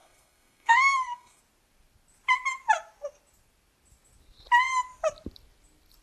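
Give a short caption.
Domestic cat meowing.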